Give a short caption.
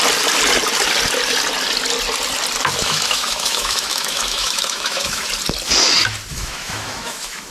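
Water poured from a plastic bucket into rubber livestock pans: a steady splashing rush that slowly tapers off.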